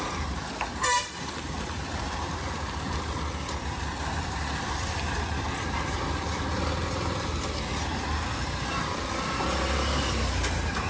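Steady low rumble of a Bajaj motorcycle riding along a rough dirt road, with one short horn beep about half a second in.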